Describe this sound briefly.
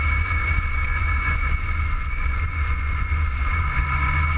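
Motorcycle riding at a steady speed, heard from a camera mounted on the bike: a steady, loud low rumble of engine and wind, with a thin steady whine above it.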